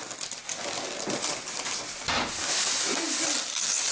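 Gift-wrapping paper crinkling and tearing as it is pulled off a present by hand, with a sharp rip about two seconds in.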